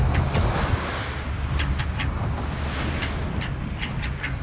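Wind buffeting the microphone over the steady low drone of a motorboat's engine, with choppy water and scattered short sharp slaps and clicks.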